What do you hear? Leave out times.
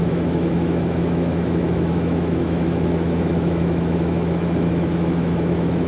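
Cabin noise of a Bombardier DHC-8-Q400 turboprop in level cruise, heard from a window seat beside the propeller of its Pratt & Whitney PW150A engine: a steady drone with several steady low hums that do not change.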